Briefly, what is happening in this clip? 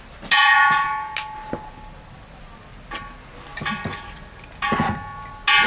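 Steel spanners clinking and knocking against metal hose-nut and regulator fittings while a gas hose is tightened, with three ringing metallic clangs.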